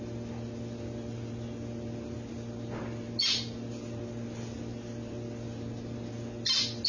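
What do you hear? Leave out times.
Zebra finches giving short, loud calls at irregular moments, several in quick runs of two or three, over a steady low hum.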